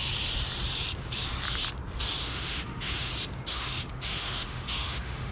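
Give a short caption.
Aerosol spray-paint can hissing in a long run of short bursts with brief gaps between them, as paint is sprayed onto rock.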